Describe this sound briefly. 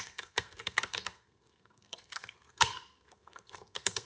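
Clear slime being pressed and squeezed by hand, making irregular wet clicks and pops in clusters with short silences between.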